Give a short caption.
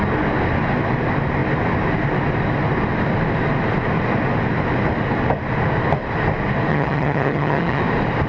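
Chu-Kuang express passenger carriages running at speed, heard from the gap between two cars: a loud, steady rumble of steel wheels on the rails with a few light knocks.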